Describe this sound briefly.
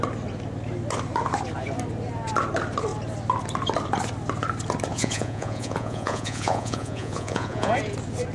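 Sharp pops of pickleball paddles striking plastic balls, many at irregular intervals, over indistinct chatter of spectators and players and a steady low hum.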